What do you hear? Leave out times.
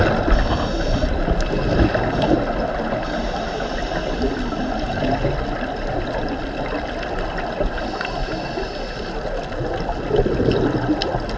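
Muffled underwater rumble heard through a camera housing.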